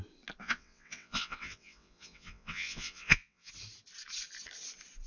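Hands handling pressure-washer nozzle parts and a spray gun: irregular rubbing and scraping with scattered small clicks, and one sharp click about three seconds in, as the parts are tried together and don't fit.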